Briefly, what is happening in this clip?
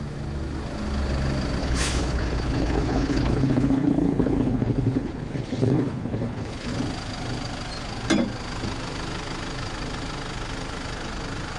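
Mercedes-Benz Sprinter 315 CDI's four-cylinder turbodiesel engine idling steadily.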